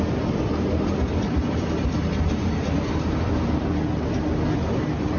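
Wooden two-axle passenger coach running on street tram track: a steady rumble of wheels on rail with light clattering from the wheels and car body.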